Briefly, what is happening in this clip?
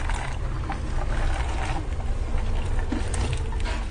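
Chopped vegetables scooped by hand off a steel plate and tipped into a pot of water, with faint patters, clicks and small splashes over a low steady hum.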